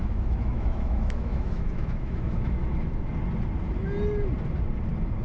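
Steady low rumble of a Greyhound coach's engine and tyres at highway speed, heard from inside the cabin. A short whine rises and falls about four seconds in.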